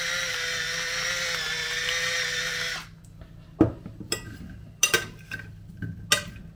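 A small electric grinder, most likely an electric salt mill, whirs with a steady whine for about three and a half seconds and then cuts off. Scattered sharp clicks and knocks follow.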